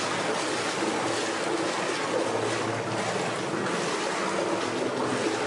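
Steady sloshing and splashing of shallow water around the legs of a person wading through a narrow rock-cut water tunnel, without a break.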